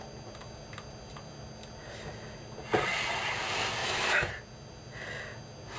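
Clarinet blown by a player who can't sound it: rushing, breathy air with no clear note. One long blast starts about three seconds in, a short puff follows about a second later, and the air noise comes back near the end.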